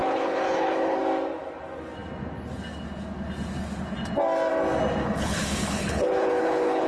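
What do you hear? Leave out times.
Diesel freight locomotive's air horn sounding three separate blasts as the train approaches, the last the longest, over a rising rumble of the train.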